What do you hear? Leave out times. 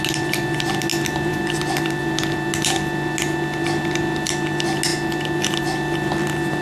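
Small hard-plastic Kinder Surprise toy figure handled by fingers: irregular light clicks and taps of plastic pieces and fingernails, over a faint steady hum.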